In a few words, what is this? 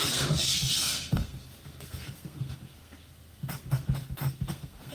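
pen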